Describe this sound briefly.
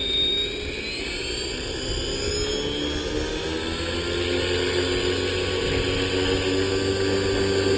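Align T-REX 450 Pro electric RC helicopter spooling up on the ground.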